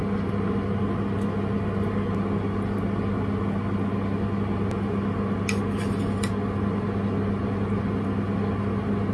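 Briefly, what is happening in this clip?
Steady electric hum of a kitchen appliance running.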